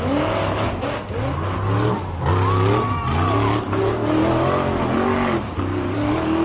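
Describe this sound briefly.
Rock bouncer race buggies' engines revving hard, the pitch climbing and dropping again and again.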